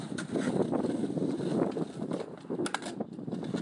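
Skateboard wheels rolling over concrete with a steady rough rumble, and a few sharp clacks of the board.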